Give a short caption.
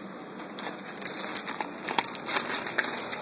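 Scratchy rustling and crinkling right at the microphone as kittens scramble on a carpeted cat tower.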